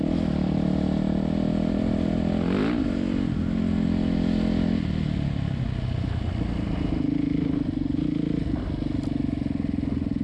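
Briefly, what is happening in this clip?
Yamaha YZ450F single-cylinder four-stroke dirt bike engine running under load on a trail, revs rising and falling with the throttle.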